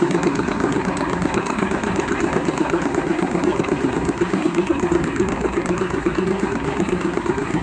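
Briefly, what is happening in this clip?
Güldner Lanova GL7 diesel engine of a 1940s tractor idling steadily, with an even, rapid exhaust beat.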